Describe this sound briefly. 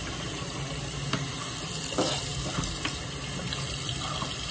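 Bathroom sink tap running steadily into the basin, with a few light knocks and clicks along the way.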